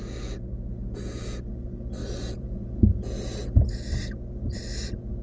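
Barn owl nestlings giving hissing begging calls, short rasping hisses about once a second that come faster from about three and a half seconds in as a second bird joins. Two dull knocks about halfway through, the loudest sounds, from the owlets moving on the wooden nest-box floor, over a steady low hum.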